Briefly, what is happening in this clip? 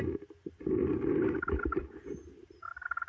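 A turkey call worked by hand, giving repeated runs of raspy, turkey-like yelps.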